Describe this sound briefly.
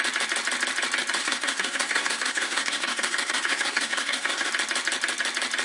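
Retrol VE-01 crossbeam vacuum engine (flame licker) running fast, its valve gear and linkage giving a rapid, even clatter of ticks.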